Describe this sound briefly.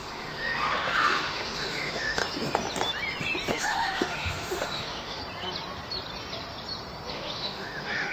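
Birds chirping repeatedly in the background, with a few light taps and rubs from a cardboard box being handled and opened.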